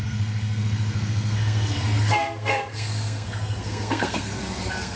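Heavy diesel freight locomotive, Union Pacific heritage unit UP 1989 (an EMD SD70ACe), running by with a steady low engine rumble. Its air horn sounds in short blasts a little over two seconds in and briefly again about four seconds in.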